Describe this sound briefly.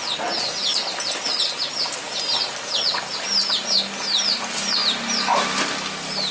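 A plastic sheet crinkling and rustling as hands press out dough on it. Throughout, a bird chirps a rapid series of short, falling high notes.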